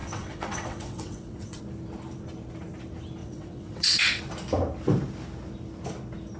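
A puppy moving about on a rug and nosing a spring-mounted target ball: scattered light ticks, then a sharp double click-rattle about three and a half seconds in as the toy is touched, followed by two soft thumps. A faint steady hum runs underneath.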